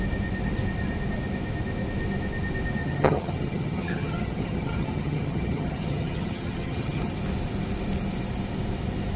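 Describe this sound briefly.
Train running, with a steady low rumble and faint whining tones.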